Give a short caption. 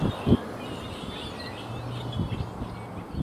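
Small birds chirping in many quick, high notes, over a steady low rush of outdoor background noise.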